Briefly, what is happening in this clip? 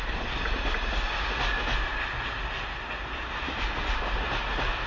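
A long train of SNCB double-deck M6 coaches with a Class 18 electric locomotive rolling past: a steady wheel rumble with repeated clicks of the wheels over rail joints and points, and a thin high squeal now and then.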